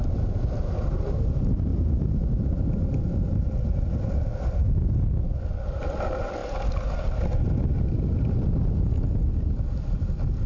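Skate wheels rolling over an asphalt road, a steady rumble, with wind buffeting the microphone.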